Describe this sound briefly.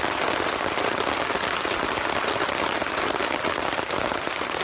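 Steady rain falling on a nylon tarp overhead, a constant hiss dotted with many separate drop hits.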